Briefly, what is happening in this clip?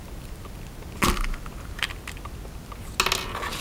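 A yellow plastic Kinder Surprise capsule snapping open with one sharp click.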